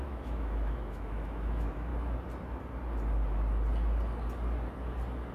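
Low, steady rumble with a faint hiss over it, swelling a little about three seconds in.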